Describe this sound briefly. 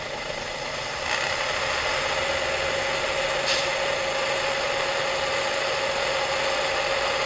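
Recorded Class 101 diesel multiple unit engine sound played by a Zimo sound decoder through the N gauge model's tiny speaker: a steady, thin engine drone with no bass.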